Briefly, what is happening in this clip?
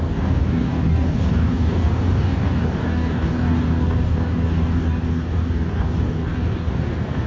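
Caterpillar hydraulic excavator's diesel engine running steadily while the machine works its boom and arm, with a few short metallic knocks.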